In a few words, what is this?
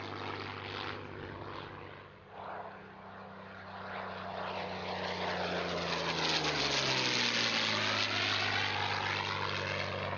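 propeller aircraft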